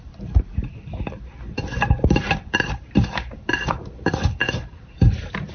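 Kitchen dishes clinking: a bowl and dish knocking together in a run of about a dozen light knocks, each with a brief ringing tone, the loudest a little past one and a half seconds in.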